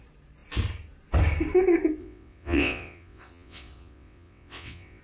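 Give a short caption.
Battery-powered toy mouse giving short, high, mouse-like squeaks as a cat bats and grabs at it, several times.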